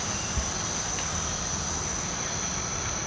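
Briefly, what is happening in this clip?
A steady, high-pitched drone of insects in the forest, with scattered clicks and snaps and a few faint, brief chirps.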